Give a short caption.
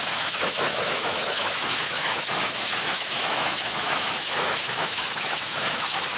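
Pressure washer jetting water into a pile of dirty snow.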